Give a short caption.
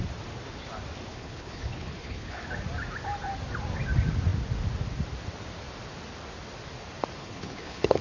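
Low wind rumble on the microphone.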